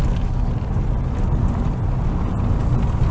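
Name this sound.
car interior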